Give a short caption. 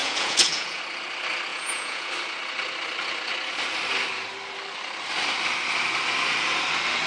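Fire engine running steadily beside the crew.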